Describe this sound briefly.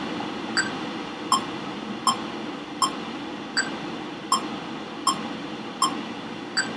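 Metronome ticking steadily at about 80 beats a minute, keeping time for a high mark time dance drill, over a steady background hiss.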